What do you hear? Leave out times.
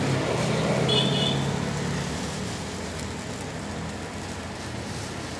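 Steady road traffic noise.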